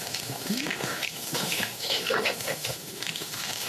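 Chicken heart skewers sizzling over a charcoal grill: a steady hiss with scattered crackles and small clicks.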